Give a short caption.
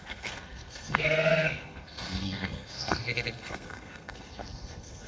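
Zwartbles sheep bleating.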